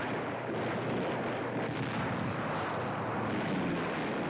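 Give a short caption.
Continuous battle din of anti-aircraft gunfire, explosions and aircraft engines on an old newsreel sound track.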